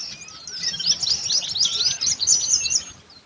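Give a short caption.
Cisticola nestlings begging: a quiet, dense chorus of rapid high-pitched chirps.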